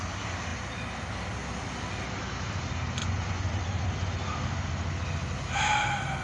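Road traffic going by, with a pickup truck's engine giving a steady low rumble as it passes. Near the end there is a brief high whine with a slightly falling pitch.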